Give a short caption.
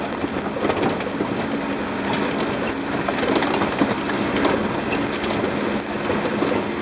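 A 4x4's engine and tyres on a stony desert track, heard from inside the cabin: a steady low hum with scattered small knocks and rattles.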